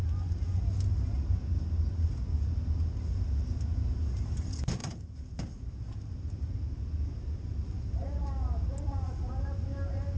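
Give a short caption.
Steady low engine rumble heard from inside a dirt late model race car's cockpit.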